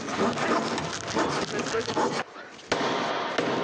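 Hand saw cutting in quick, crackling strokes that stop about two and a half seconds in, followed by a single click.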